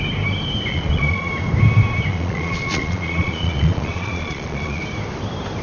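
A bird calling over and over in short, high, even-pitched notes, with a couple of soft low thumps about one and a half and three and a half seconds in.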